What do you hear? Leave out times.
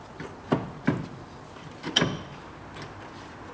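Metal tools and suspension parts knocking and clanking as they are handled: about seven sharp, irregularly spaced knocks, some with a short metallic ring.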